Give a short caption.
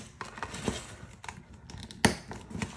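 Stiff clear plastic crinkling and rustling as a binder is handled, broken by a few sharp clicks and knocks.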